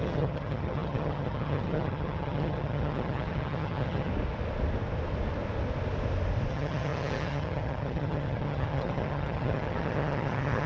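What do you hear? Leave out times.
Steady wind rumble on a bike-mounted action camera's microphone while cycling along a busy road, with motor traffic running alongside.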